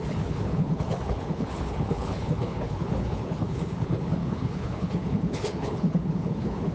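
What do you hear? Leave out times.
Indian Railways express passenger train running at speed, heard from inside a coach by an open window or door. A steady rumble of wheels on the track and rushing air, with occasional sharp clacks from the rail joints.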